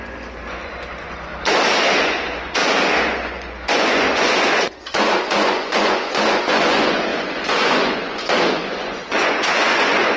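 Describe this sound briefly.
Rifle fire at close range inside buildings.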